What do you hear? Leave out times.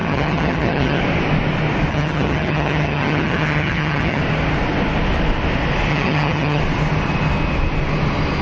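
Boeing 737-500's CFM56-3 turbofan engines running as the airliner touches down and rolls out on the runway. It is a steady broad rush with a low hum and a thin high whine.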